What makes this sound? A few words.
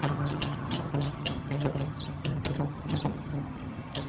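ratchet strap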